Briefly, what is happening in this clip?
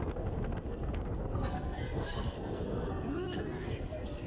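Roller coaster ride heard from a front-row seat: heavy wind buffeting the microphone and the rush of the train.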